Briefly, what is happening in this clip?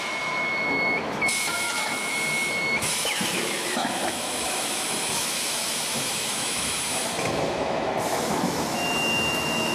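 Automatic welding machine working a steel cylinder body: steady loud hissing machine noise in sections that start and stop abruptly, with short steady high whining tones now and then.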